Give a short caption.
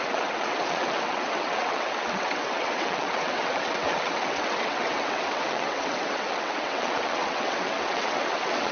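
Shallow river rushing steadily over stones.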